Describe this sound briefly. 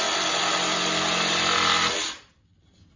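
Bar clamps ratcheted tight with a rapid run of clicks.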